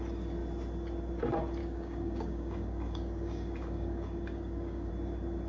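A short double clink of tableware, about a second in, as a table knife and a drinking glass are handled on a ceramic plate and a tile tabletop. Otherwise only a faint steady hum.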